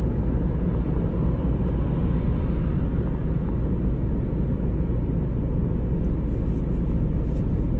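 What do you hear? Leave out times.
Steady low rumble of city road traffic, with no single vehicle standing out.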